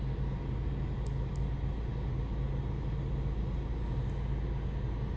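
Steady low hum and rumble inside a car cabin.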